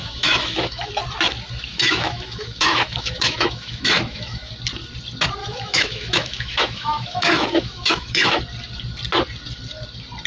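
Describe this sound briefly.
A spoon stirring penne and tomato sauce in a metal pan, with irregular clicks and scrapes as it knocks and drags against the pan's sides, over a faint steady hum.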